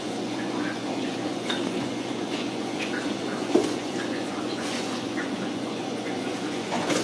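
Ragdoll kittens playing on a tile floor: scattered light clicks and scuffles of paws and a nylon play tunnel, with one sharper knock about three seconds in, over a steady low hum.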